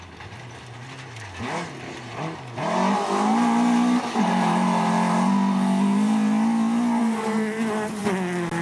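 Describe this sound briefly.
Rally car engines on a gravel stage, revving hard and rising and falling in pitch with gear changes as the cars pass.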